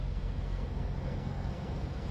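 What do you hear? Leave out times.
Semi-truck diesel engine running steadily at low speed while the rig maneuvers, a continuous low rumble.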